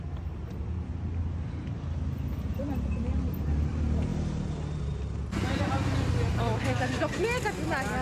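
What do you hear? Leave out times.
Street traffic: a steady low engine rumble from passing vehicles.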